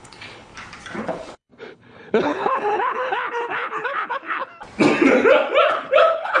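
Men laughing hard in quick bursts, starting about two seconds in and getting louder near the end; the first stretch is quiet apart from a few soft knocks.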